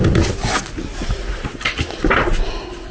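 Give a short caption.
Handling noise: scattered clicks, knocks and rustles of a paper card and cardboard being moved about, with a couple of low bumps.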